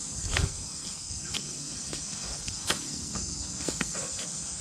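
A steady high-pitched insect chorus, with a few scattered soft knocks and thuds. The loudest knock comes about half a second in.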